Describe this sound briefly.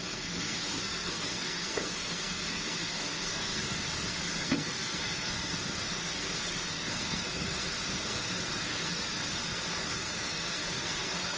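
LMS Ivatt Class 2MT 2-6-0 steam locomotive No. 46521 standing with steam hissing steadily from its boiler.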